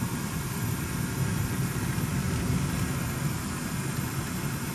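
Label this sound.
car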